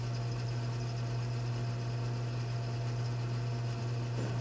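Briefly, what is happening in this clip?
Metal lathe running steadily with a steady hum while taking a full turning cut on a part held in a four-jaw chuck.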